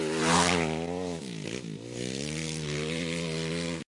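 Dirt bike engine revving hard, its pitch dipping and climbing back about halfway through as it shifts gear, then running steady until it cuts off suddenly at the end.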